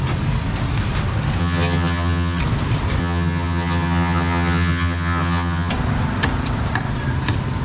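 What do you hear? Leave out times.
Busy street ambience: a steady low rumble of road traffic with many scattered sharp clicks and clatters, like utensils and stall work.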